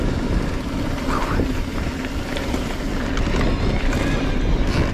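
Wind buffeting the microphone and a steady low rumble as a bicycle runs fast down a lane.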